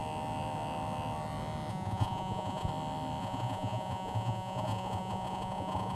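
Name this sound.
hair clipper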